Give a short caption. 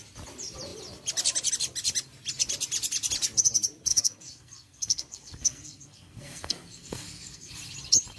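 Sunbird (sogon) singing.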